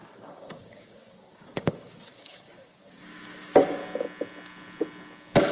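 A few scattered knocks and bumps, the loudest about three and a half seconds in and again near the end, over a faint low steady hum that sets in about halfway through.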